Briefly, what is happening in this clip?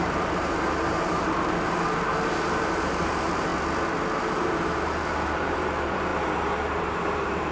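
A light-rail tram running at speed, heard from inside the car: a steady rumble of wheels on the rails with a constant hum.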